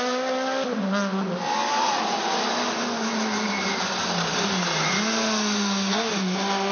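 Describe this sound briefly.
Rally cars at full effort passing one after another, among them a Honda Civic Type R and a Mitsubishi Lancer Evolution. Each engine revs hard, climbing in pitch through a gear and dropping back at every shift, over and over, with the revs falling away under braking into corners.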